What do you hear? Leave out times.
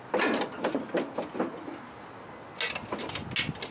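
Clanks and knocks of steel parts being handled while a support rod and pin are fitted to a Sears snow plow's mount.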